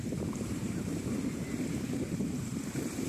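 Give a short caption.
Wind buffeting the microphone, a ragged low rumble over the steady hiss of small waves washing on a shallow sea beach.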